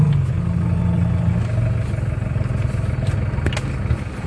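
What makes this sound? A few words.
elephant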